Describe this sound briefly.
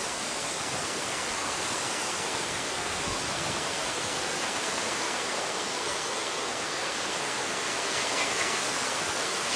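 Steady rushing wind through lakeside reeds.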